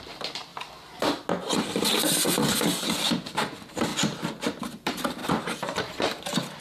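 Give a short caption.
Water poured from a small watering can into a glass terrarium, splashing onto moss and soil and dripping, in several louder stretches. Sharp clicks and light knocks of small parts being handled come in between.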